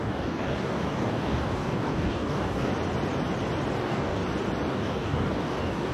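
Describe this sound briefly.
Storm wind and rough sea making a steady, even rush of noise, with wind buffeting the microphone. It is the wind of a tornado (waterspout) moving in from the sea.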